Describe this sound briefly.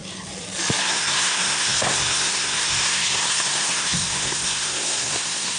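Vermicelli, carrot strips and rice frying in oil in a pot.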